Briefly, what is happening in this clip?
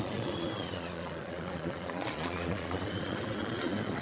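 Heavy earthmoving machinery's diesel engines working, revving up and easing off again and again.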